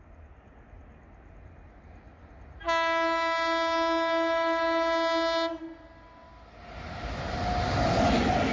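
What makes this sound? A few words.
train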